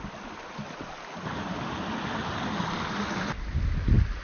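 Shallow stream rushing over rocks, growing louder, then cutting off abruptly about three and a half seconds in. After that come low rumbling thumps on the microphone.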